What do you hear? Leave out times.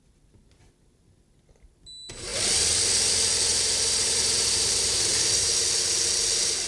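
Small Lego electric motor spinning a wheel on a greased Lego axle through its gears.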